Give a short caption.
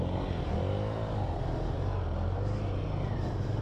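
Royal Enfield Himalayan 450's single-cylinder engine running under load as the motorcycle is ridden off-road.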